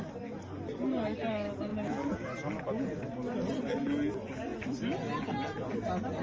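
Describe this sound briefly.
Several people chattering and talking at once.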